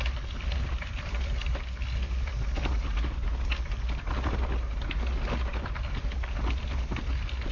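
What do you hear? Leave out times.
Bicycle tyres rolling over a gravel trail, with constant crunching and rattling, under heavy wind rumble on a bike-mounted action camera's microphone.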